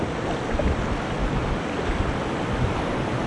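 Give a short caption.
Rushing river rapids splashing around a kayak as it runs through whitewater, with wind buffeting the microphone.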